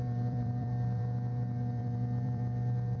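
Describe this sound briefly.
Steady cabin drone of a McDonnell Douglas MD-83 in its climb after takeoff. The rear-mounted Pratt & Whitney JT8D turbofans are heard from inside the cabin as a loud, even low hum with a few steady higher tones above it.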